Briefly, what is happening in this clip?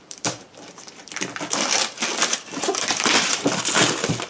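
Clear plastic shrink-wrap being torn and pulled off a cardboard product box, crinkling.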